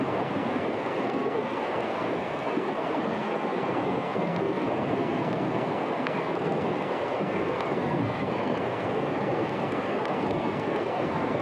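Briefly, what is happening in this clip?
Underwater hydrophone recording of melting Arctic glacier ice.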